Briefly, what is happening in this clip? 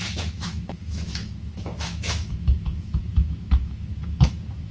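Scattered small clicks and taps of a hand handling a subwoofer and pressing on its dust cap, over a low steady hum.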